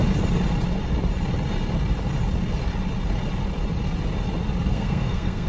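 Open-top Jeep cruising at highway speed: a steady rush of wind and road noise, heaviest in the low end, with the engine droning underneath.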